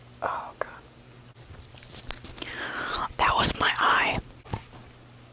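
A person whispering close to the microphone in a few short breathy phrases from about one and a half seconds in, with one sharp click partway through and a brief breath or rustle about half a second in.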